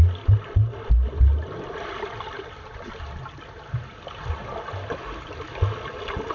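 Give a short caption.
Pool water heard through an action camera's underwater housing: muffled churning and bubbling as swimmers dive and kick close by, with irregular low thuds throughout.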